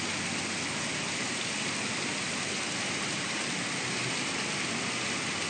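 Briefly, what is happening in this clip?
Water cascading down an artificial rock wall and splashing into a pond: a steady, even rush.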